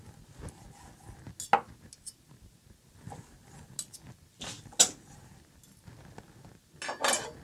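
Steel knife and fork clinking and scraping against each other and a wooden cutting board while slicing a grilled steak. There are a few sharp clinks, the loudest about four and a half seconds in, and a longer scrape near the end.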